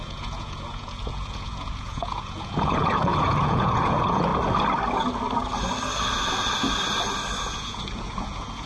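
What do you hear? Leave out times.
Scuba diver breathing through a regulator underwater.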